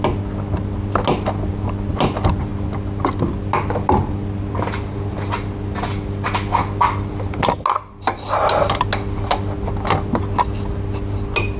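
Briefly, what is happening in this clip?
Irregular metallic clicks and clinks of a socket wrench being fitted to and worked on the serpentine belt tensioner bolt, over a steady low hum.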